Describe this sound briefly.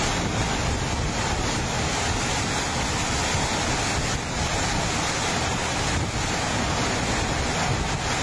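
Typhoon wind and driving rain, a loud steady rush with gusts buffeting the microphone.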